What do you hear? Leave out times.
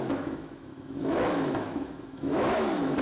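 Yamaha R1M's crossplane (CP4) inline-four with an Akrapovič exhaust, revved from idle in four blips, each rising and falling in pitch.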